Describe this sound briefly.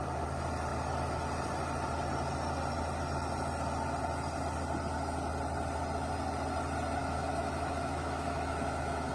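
Heavy diesel engine of earthmoving machinery running steadily at working revs, its note briefly dipping and shifting a few times.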